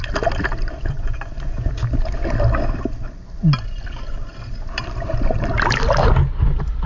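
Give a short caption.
River water gurgling and rushing, with scattered sharp clicks and knocks.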